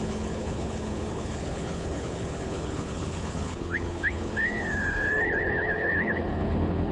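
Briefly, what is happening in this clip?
Steady hum of milking-parlor machinery and a cooling fan running.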